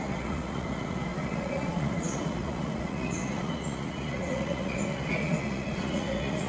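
Line 4 subway train running on the rails: a steady rumble of wheels and running gear, with a few short, faint high squeaks.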